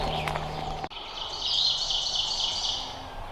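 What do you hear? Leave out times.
Turkey calls.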